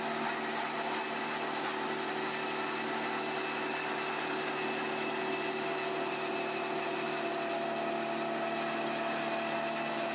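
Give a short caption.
Rotary carpet extractor running steadily, its motor-driven cleaning head spinning on the carpet while the vacuum hose draws suction: a loud, steady whine over a rushing hiss.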